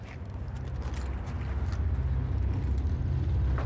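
Low, fluctuating rumble of wind buffeting the microphone, growing slowly louder, with a few faint clicks.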